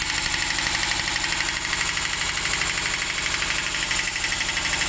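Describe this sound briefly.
Piaggio Ape three-wheeler's single-cylinder engine idling steadily with an even, rapid beat of firing strokes.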